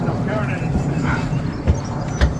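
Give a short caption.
Steady low hum of a small outboard motor, with scattered sharp clicks and knocks from gear in the aluminium boat and faint, indistinct talk.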